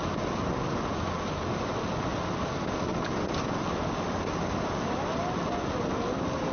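Steady wind rush on the microphone from riding a bicycle, with light clicks and rattles scattered through it.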